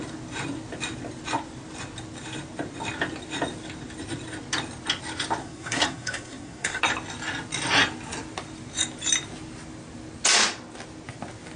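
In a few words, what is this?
hand tools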